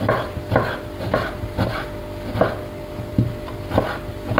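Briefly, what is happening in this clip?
Kitchen knife slicing tomatoes on a wooden cutting board.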